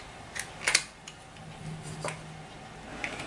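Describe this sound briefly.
Small screwdriver and fingers working the clips of a black plastic quartz clock movement case: scattered light plastic clicks at an uneven pace.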